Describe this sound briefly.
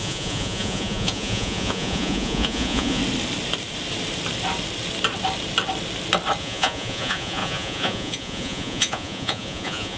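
Longganisa burger patties frying on a flat-top steel griddle: a continuous sizzle with frequent sharp pops and crackles.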